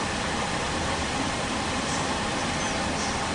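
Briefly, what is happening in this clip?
Steady hiss with a low rumble underneath: constant background noise, with no speech and no distinct events.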